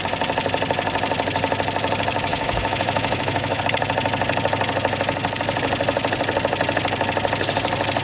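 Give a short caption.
Parkinson toy steam engine running steadily at speed, its single cylinder giving a rapid, even chuffing as the flywheel turns.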